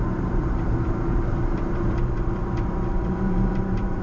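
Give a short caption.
JCB Fastrac 4220 tractor's diesel engine running steadily under load while it pushes a front snow plough through snow. A low hum carries a steady whine.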